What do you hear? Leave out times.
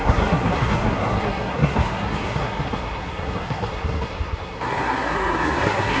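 A train passing on the rails, its wheels clattering and the sound fading as it moves away.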